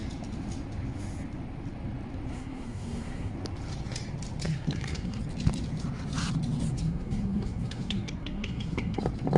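Light clicks and taps of a Shiba Inu puppy's claws and paws on a wooden floor as it walks about, scattered at first and coming thicker and louder near the end, over a steady low hum.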